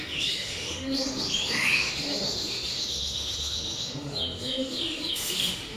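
Bird chirping: long runs of high, quickly repeated falling chirps, several a second.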